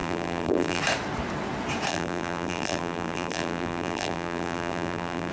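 A series of light metal clicks and taps, about six over three and a half seconds, the first the loudest with a duller knock under it, as a dial indicator gauge is handled and fitted against a Bernina 217 industrial sewing machine's needle bar.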